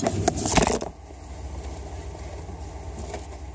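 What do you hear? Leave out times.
Adhesive plastic protective film being peeled off car floor carpet: crackling, tearing and rustling in uneven stretches.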